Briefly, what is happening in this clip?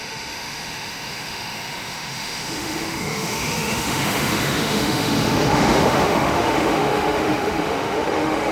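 Twin jet engines of an F/A-18 on a carrier catapult running with a high whine that slowly rises and falls in pitch.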